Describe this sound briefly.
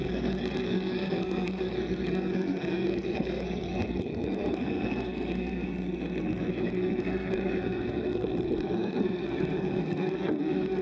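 A steady mechanical hum heard underwater.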